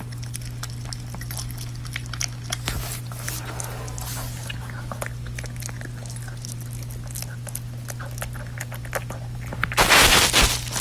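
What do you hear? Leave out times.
Small dog crunching and chewing a hard treat: scattered small crunches.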